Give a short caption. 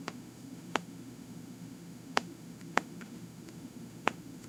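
A small yellow fidget toy being pressed and worked in the hand, giving about eight sharp clicks at irregular intervals.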